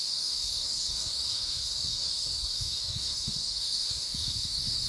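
Steady, high-pitched drone of insects from the roadside forest. From about two seconds in, an uneven low rumble joins it.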